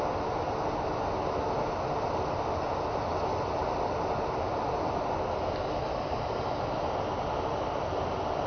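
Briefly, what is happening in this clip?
Wood lathe spinning a resin-cast blank at a steady speed, an even continuous whir with no changes, while sandpaper is held by hand against the turning resin.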